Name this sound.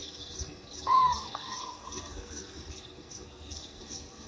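animal call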